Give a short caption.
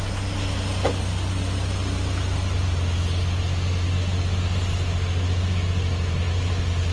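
Heavily loaded diesel truck's engine labouring up a steep climb.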